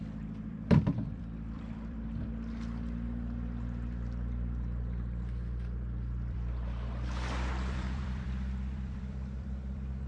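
A small engine runs steadily at a low pitch, as a boat is brought in and hauled up into a boat house. About half a second in there is one loud, sharp knock, and a brief hissing rush swells up near the two-thirds mark.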